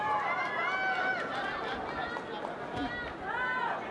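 Boxing spectators shouting and calling out, several raised voices overlapping throughout.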